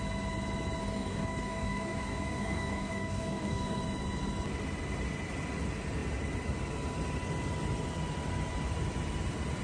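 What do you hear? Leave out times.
Steady cabin noise of an Army helicopter in flight, heard from inside with the side door open: a constant rotor and engine drone with several steady whining tones.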